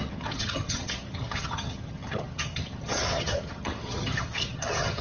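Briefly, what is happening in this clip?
Close-miked eating: chopsticks and a spoon clinking, tapping and scraping against a metal bowl and a plate of braised fish in sauce, in irregular clicks throughout, with mouth sounds of eating in between.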